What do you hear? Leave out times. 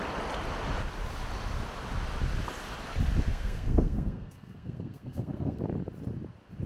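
Wind buffeting the microphone over the wash of surf on a beach.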